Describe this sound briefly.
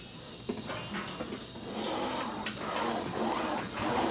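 Smith machine bar clicking and sliding on its guide rails during a set of incline presses.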